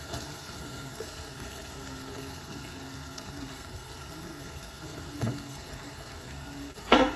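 Onion-and-spice masala frying in oil in a pan, a steady sizzle as washed rice is tipped in on top. Near the end come two sharp knocks close together.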